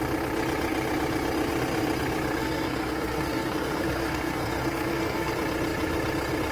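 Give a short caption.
Hyundai Bongo III diesel engine idling steadily, heard close up at the open engine bay.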